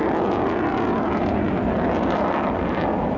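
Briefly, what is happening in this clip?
Saab 37 Viggen's single Volvo RM8 afterburning turbofan, a loud, continuous jet noise as the fighter manoeuvres overhead.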